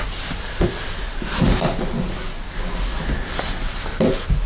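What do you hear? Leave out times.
A toddler moving about at the side of a bed: soft rustling and handling of the bedding, with a few short knocks.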